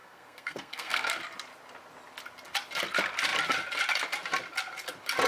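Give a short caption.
Ice cubes clinking and rattling against a dog bowl as a German Shepherd puppy noses and paws at them, knocking them about.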